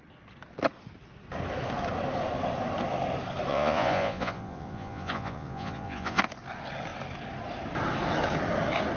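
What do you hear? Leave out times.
Skateboard wheels rolling on a concrete skatepark bowl.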